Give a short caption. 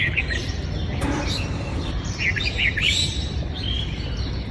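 Small birds chirping and calling in short, repeated bursts.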